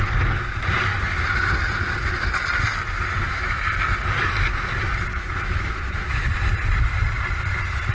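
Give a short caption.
Skis sliding and scraping over firm snow, a steady hiss that swells and fades with the turns, under heavy wind buffeting on the action camera's microphone.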